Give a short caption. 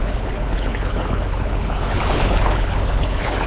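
Wind rumbling steadily on the microphone over the wash of sea waves on a sandy beach.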